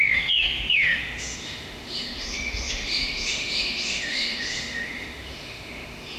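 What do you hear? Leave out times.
Small birds chirping and twittering: clusters of quick high chirps come and go several times, with softer twittering between.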